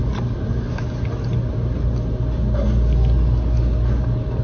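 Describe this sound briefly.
Steady low rumble of a shop's background noise.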